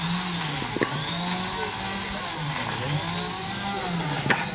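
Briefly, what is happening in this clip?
A small motor running.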